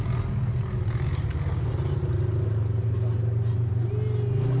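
Polaris RZR side-by-side engine running under way on the trail, a steady loud drone whose pitch dips a little about halfway and picks up again near the end as the throttle changes.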